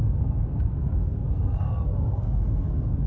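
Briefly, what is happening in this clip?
Steady low rumble of tyre and engine noise inside a car's cabin while it drives along a highway.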